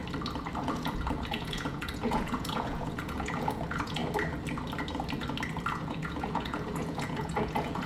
Lower Chautauqua, Boulder, CO, USA - Morning Coffee
Waking up in the morning I alway cook up a pot of coffee. This was as quite cold morning.